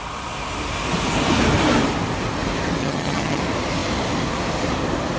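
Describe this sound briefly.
TRA push-pull Tze-Chiang express train coming into the station along the platform.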